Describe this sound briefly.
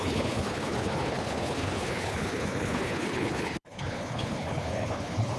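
Steady rushing of a shallow rocky stream and small cascade, water running over stones.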